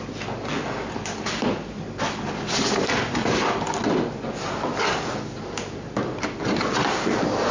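Cardboard packaging being handled: the keyboard's inner box sliding out of its printed outer sleeve, with irregular scraping, rustling and light knocks. A sharp knock comes about one and a half seconds in and a louder scrape about a second later.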